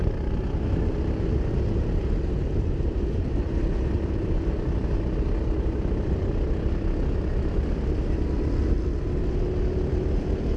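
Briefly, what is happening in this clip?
Go-kart engine running hard, heard from on board the kart.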